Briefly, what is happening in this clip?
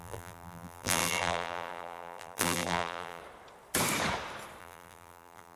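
Shotgun firing in rapid strings of two to six shots, each blast sharp and trailing off briefly.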